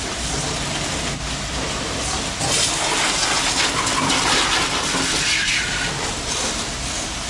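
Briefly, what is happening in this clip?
High-pressure water jet hissing as it sprays down a motorcycle during washing.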